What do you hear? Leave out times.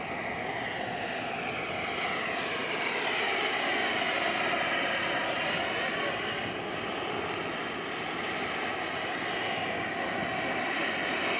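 Jet-turbine powered RC model helicopter in flight: the small gas turbine's steady high whine together with rotor noise.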